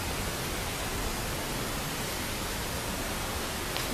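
Loud, steady hiss of static noise, spread evenly from low to high pitch, with a faint click about four seconds in.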